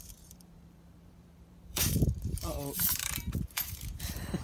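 A Daisy Red Ryder spring-powered BB gun fired once, a sharp pop about two seconds in, followed by a short sharp click a little over a second and a half later.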